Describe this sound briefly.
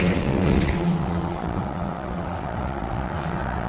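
Traffic on a multi-lane city road: cars and heavy vehicles driving past, with engine hum and tyre noise.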